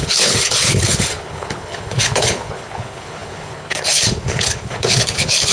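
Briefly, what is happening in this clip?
A yacht's hull bottom being scraped by hand with a long-handled tool.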